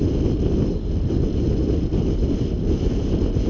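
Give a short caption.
Car driving fast on a race track, heard through a camera mounted outside on the hood: a loud, steady rumble of wind and road noise, with no clear engine note above it.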